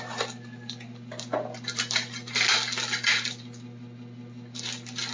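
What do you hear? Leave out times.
Metal support tubes of a baby high chair's stand clinking and rattling against each other as they are handled, in several bursts of clatter over a steady low hum.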